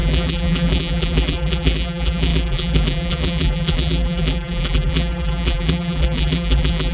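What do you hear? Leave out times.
Long fingernails tapping rapidly on a plastic snorkel mask: a quick, uneven patter of light clicks.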